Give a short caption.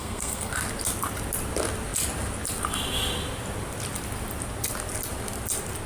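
A person eating rice and chicken curry by hand.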